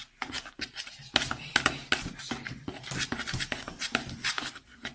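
Spoon stirring a slime mix of glue, shaving foam and paint in a plastic bowl: a quick, irregular run of clicks and scrapes of the spoon against the bowl, starting about a second in.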